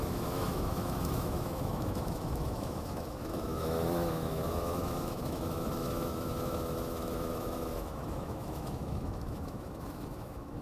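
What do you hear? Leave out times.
Dual-sport motorcycle engine running under way over gravel, with rough tyre and wind noise.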